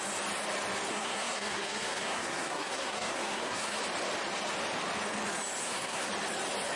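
Freight train of tank cars rolling past close by: a loud, steady noise of steel wheels on the rails.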